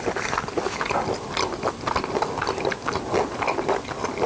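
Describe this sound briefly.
Close-up slurping and wet chewing of creamy carbonara spaghetti with ham.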